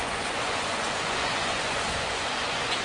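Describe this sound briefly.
Heavy rain falling in a steady, even hiss, with wind gusting through the trees and buffeting low underneath.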